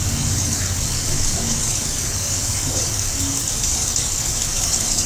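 Ground masala paste sizzling steadily in hot ghee in an iron kadhai, a low even hiss with a few small ticks and pops.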